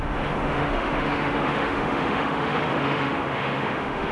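Aircraft engine droning steadily: a low hum under an even rushing noise.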